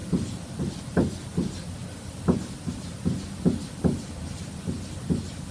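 Dry-erase marker tapping and scratching on a whiteboard as small circles are drawn one after another: a short tap with each circle, about two or three a second, some seventeen in all.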